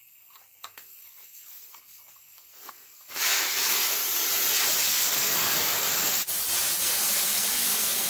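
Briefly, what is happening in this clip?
A few light clicks.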